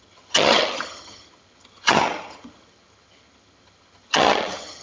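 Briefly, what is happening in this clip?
Sharp bench chisel pared down through wood by hand pressure, slicing crisply.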